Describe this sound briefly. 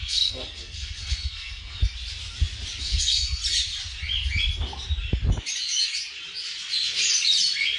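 A brood of forpus parrotlet chicks chirping rapidly and continuously in shrill, overlapping calls. A low rumble from the box being handled comes and goes underneath.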